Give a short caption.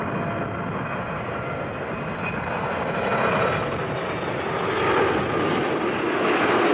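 Boeing 777-300ER airliner on landing approach, its two GE90 turbofans running at low approach power.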